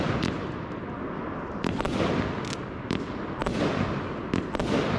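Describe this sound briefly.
Pyroworx Pearlescent 25-shot 30 mm firework cake firing.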